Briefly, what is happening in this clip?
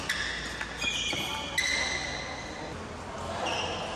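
Badminton rally.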